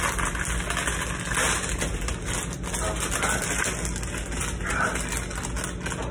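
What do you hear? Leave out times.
A refrigerated dough tube being opened by hand: its paper wrapper crinkling and small taps and clicks.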